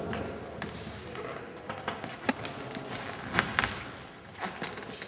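A few sharp knocks and taps as a framed mirror prop is handled, the loudest pair about three and a half seconds in, over a low background murmur.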